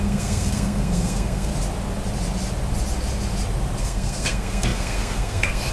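Felt-tip marker writing a word on a whiteboard: faint scratchy strokes, then a few short clicks in the second half.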